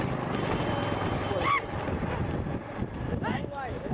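Hooves of racing bullocks clattering on an asphalt road as bullock carts run past, with drivers shouting to urge the bulls on, two loud calls rising and falling near the middle and near the end.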